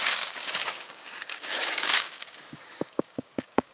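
Gloved hand sweeping and scraping dry leaves and soil, a rustling, crinkling noise for about two seconds, then a quick run of about six short clicks near the end.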